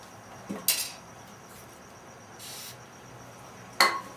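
Metal engine parts, the bearing caps and bearing shells of a Ford 302 V8, clinking and knocking as they are handled. There are two knocks about a second in, a brief hiss near the middle, and a sharp ringing clink about four seconds in, the loudest sound.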